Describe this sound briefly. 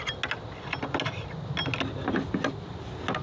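A Starlink satellite dish's mast being handled and seated into its stand.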